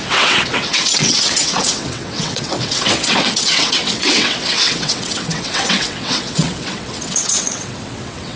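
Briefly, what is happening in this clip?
Dog whining and whimpering in short, irregular bursts while jumping at a dangling toy, mixed with sharp knocks and scuffles.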